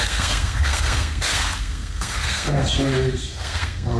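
Footsteps across artificial gym turf with faint scuffs and handling noises over a low room hum, and a brief murmur of a man's voice about three seconds in.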